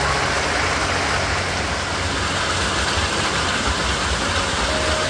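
Small mountain stream cascading over rocks, a steady loud rush of water.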